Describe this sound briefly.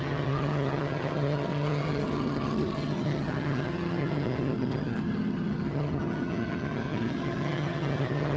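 Pro Late Model race car's V8 engine heard from inside the cockpit under racing load.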